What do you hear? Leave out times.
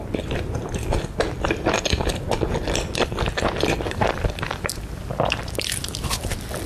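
Close-miked chewing and biting of soft matcha cream bread with a cream cheese filling: a steady run of small mouth clicks and soft crunches.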